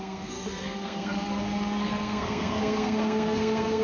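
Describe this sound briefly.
Electric multiple-unit local train approaching and running past.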